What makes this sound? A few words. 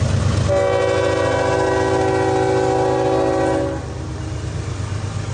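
freight train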